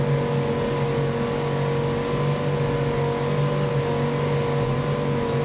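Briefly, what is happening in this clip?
Clark 664B skidder's Detroit Diesel 3-53, a three-cylinder two-stroke diesel, running loud and hard, heard from right beside its exhaust stack and muffler.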